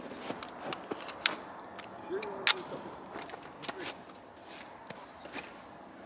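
Pistol being loaded and readied: a few sharp clicks and light handling noise, the loudest click about two and a half seconds in.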